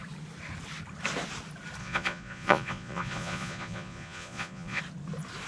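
Cord being wrapped and pulled tight around the wooden shafts of two canoe paddles: light rustling of cord and clothing with a few small knocks and clicks from the paddles, the sharpest about two and a half seconds in.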